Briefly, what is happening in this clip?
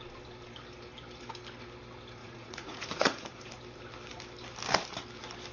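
Paper and packaging rustling and crinkling in short bursts as a plant cutting is unwrapped.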